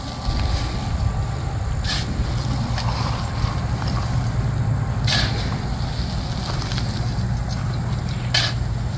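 Shovel scooping wood-chip mulch and tossing it into a wheelbarrow: a brief scraping rustle about every three seconds, over a steady low rumble.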